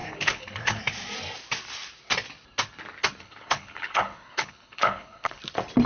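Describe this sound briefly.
Machete chopping a pile of leafy green vines on a concrete slab.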